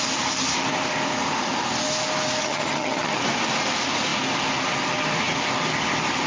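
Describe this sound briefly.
Steady whooshing noise of a running machine.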